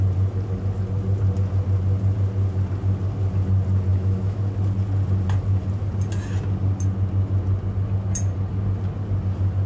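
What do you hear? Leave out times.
Instant noodles simmering in a steaming pot, with light clicks and scrapes as wooden chopsticks stir and lift the noodles against the pan, over a steady low hum.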